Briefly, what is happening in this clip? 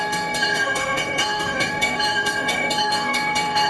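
EMD GP9M diesel locomotive approaching with its bell ringing steadily.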